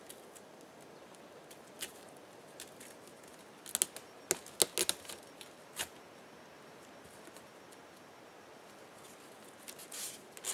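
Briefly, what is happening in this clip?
Cardboard boxes being handled and their flaps opened: scattered short scrapes, rustles and tearing sounds.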